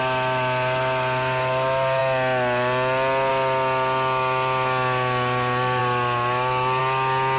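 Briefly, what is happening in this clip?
Stihl 070 two-stroke chainsaw running hard while ripping lengthwise along an acacia mangium log, the chain cutting steadily through the wood. A few times the engine pitch dips sharply and swings back up in quick wobbles before settling into its steady note again.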